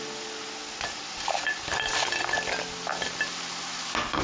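Crisp fried wheat-flour snack pieces clinking in a steel bowl as they are handled: a scattering of light taps with a faint metallic ring. A sharp click comes near the end, with oil sizzling in a frying pan.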